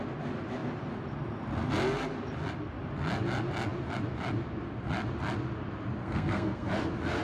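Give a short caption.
Full-size Monster Jam trucks' supercharged V8 engines running and revving on the arena floor.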